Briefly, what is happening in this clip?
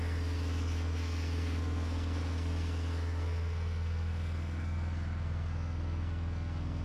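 Pontiac Fiero's 2.5-litre Iron Duke four-cylinder running on a temporary gas-can fuel feed, a steady exhaust note whose speed rises and falls a little in the first two-thirds.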